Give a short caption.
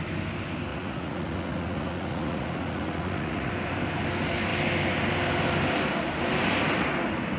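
Heavy-haulage truck's diesel engine running steadily with tyre noise, getting louder as it approaches and passes.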